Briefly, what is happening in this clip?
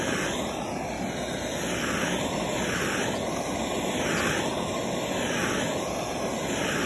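Steady rushing blast of a heat tool playing on a solder-seal wire connector, shrinking its tubing and melting the solder ring; its pitch wavers as the heat is moved about.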